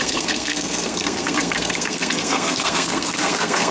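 Food frying in a skillet of hot bacon grease: a steady sizzle full of fast crackles and pops.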